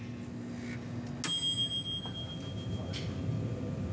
Sound effects > Objects / House appliances
microwave sounds
Recorded at work using iPhone voice recorder and processed in Reaper.
bell, microwave, appliance, buttons, closing